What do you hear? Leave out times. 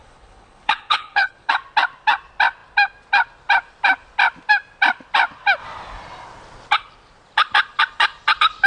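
Turkey yelping.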